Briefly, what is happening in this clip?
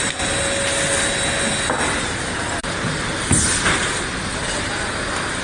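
Steady machine noise of a vacuum-cleaner assembly line.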